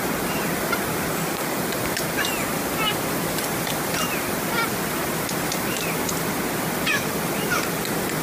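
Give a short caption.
Magellanic woodpecker tapping at a branch in irregular single knocks, with short calls scattered among them, each rising and falling in pitch, over a steady background hiss.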